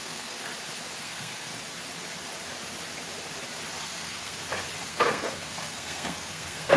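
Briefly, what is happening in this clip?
Mustard fried ribs frying in hot oil in a stockpot.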